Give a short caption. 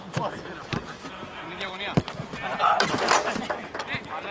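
Footballs struck hard in a shooting drill: many sharp thuds at irregular intervals. Players' voices and shouts run between them.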